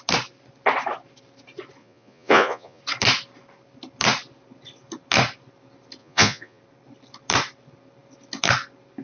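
Hockey cards in rigid plastic toploaders clacking against each other as they are flipped one at a time through a stack, a sharp click about once a second, over a faint steady hum.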